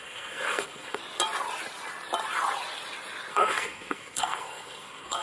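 A spatula stirs and scrapes chicken, mutton fat and potatoes in spice paste around a kadai over a wood fire, and the masala sizzles as it dry-fries (the kosha stage, oil separating from the spices). Several sharp knocks of the spatula against the pan punctuate the scraping.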